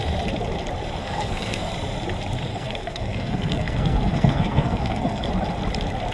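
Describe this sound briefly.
Muffled underwater noise picked up by a camera in its waterproof housing.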